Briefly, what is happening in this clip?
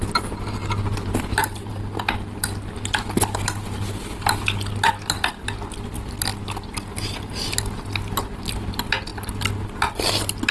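Metal forks and spoons clinking and scraping against ceramic bowls, in many irregular sharp clicks, while soupy instant noodles are slurped and chewed.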